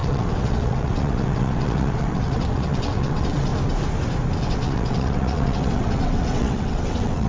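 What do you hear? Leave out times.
Engine and road noise heard inside the cabin of a 1971 Crown Super Coach school bus under way: a steady, loud low drone.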